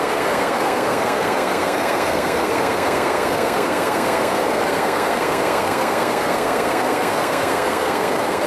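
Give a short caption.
Steady rush of fast river water running over rocks, even and unbroken.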